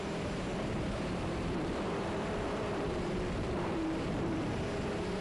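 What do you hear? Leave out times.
Camera drone's motors and propellers whirring close to the microphone: a loud, steady hum whose pitch wavers up and down.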